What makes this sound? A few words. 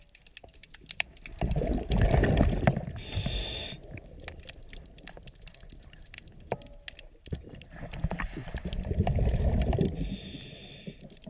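scuba regulator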